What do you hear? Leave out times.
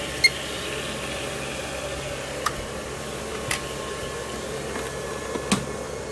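Steady electrical hum and fan noise of a homemade 24 V to 220 V sine-wave inverter running under the load of a rice cooker, with short handling clicks scattered through.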